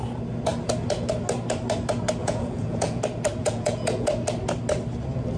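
A hand smacking a plastic bottle of red syrup about twenty times in quick succession, roughly five slaps a second, starting about half a second in and stopping near the end, to knock the thick syrup down toward the spout. A steady low hum runs underneath.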